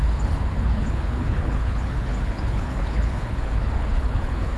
Würzburg, Deutschland - Würzburg, Mainwiesen, afternoon
At the meadows of the river Main at a warm summer afternoon. The constant sonorous traffic sound of the nearby riverdside street - passengers talking and walking by and a jogger passing by. The chirps of some birds in the trees.
soundmap d - social ambiences and topographic field recordings